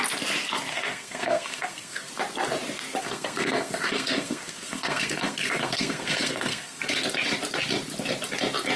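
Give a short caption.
Dog chewing on a bone: irregular, rapid crunching and gnawing clicks as her teeth work the bone.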